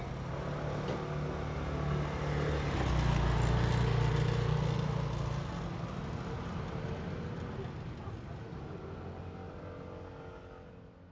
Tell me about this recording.
Railway crossings, Traveling by train, Zoom H2n MS+XY +Sptial Audio